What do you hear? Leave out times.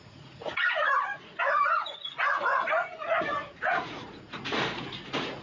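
Caged dogs barking and yelping in short bursts.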